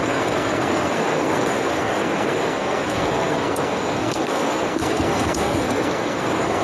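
Fish being shaken out of a cast net into a plastic bucket: rustling, with two sharp knocks about half a second apart a little past the middle, over a steady rushing hiss.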